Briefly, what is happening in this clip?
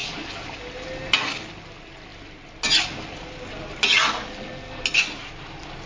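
Perforated metal spoon scraping and clinking against an aluminium kadhai while stirring boiled black chickpeas and potatoes into frying masala.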